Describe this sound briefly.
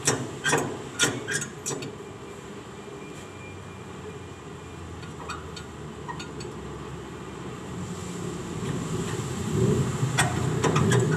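Scattered metal clinks and knocks of hand tools and parts as an exhaust manifold is fitted to an engine's bare cylinder head. A steady low rumble runs underneath.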